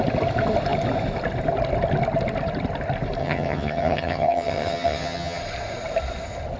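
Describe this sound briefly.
Scuba regulator breathing heard underwater.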